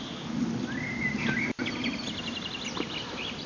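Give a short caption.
Outdoor ambience: songbirds chirping over a steady low rumble.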